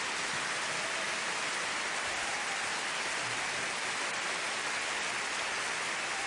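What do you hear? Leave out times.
An audience applauding.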